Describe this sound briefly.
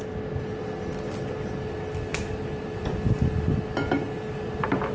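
Eating sounds: mouth chewing on fried pork skin and fingers picking food from a plate.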